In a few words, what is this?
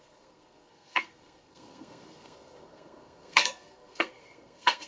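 knocking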